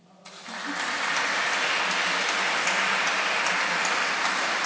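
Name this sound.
audience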